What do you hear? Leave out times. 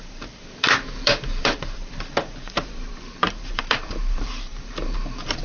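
Plastic screen bezel of an Acer Chromebook 15 CB3-532 being pressed onto the display lid, its clips snapping into place in a string of sharp, irregular clicks.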